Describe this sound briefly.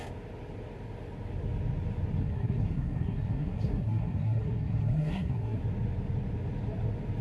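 Ladder truck's diesel engine running while the truck stands still, heard from the tiller cab.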